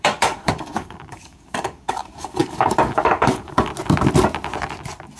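Clicks, knocks and scrapes of a metal gift tin being handled and its lid worked open.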